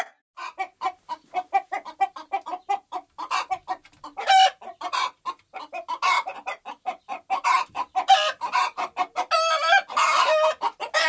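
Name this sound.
chicken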